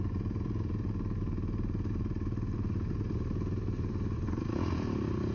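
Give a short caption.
ATV engine running steadily.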